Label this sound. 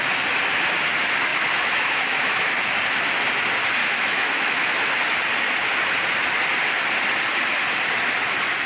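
rain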